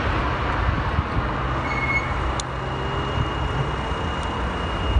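Road traffic on a city street: a steady low rumble of cars driving past, which cuts off suddenly near the end.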